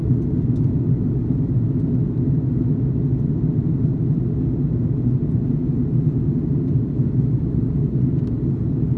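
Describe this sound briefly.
Steady low rumble of cabin noise inside an Airbus A330-300 descending on approach, from its Rolls-Royce Trent 700 engines and the airflow over the wing with its flaps extended.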